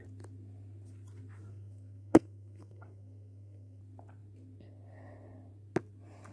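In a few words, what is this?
pouring liquid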